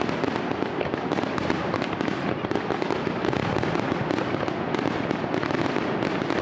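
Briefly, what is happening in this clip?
Fireworks display.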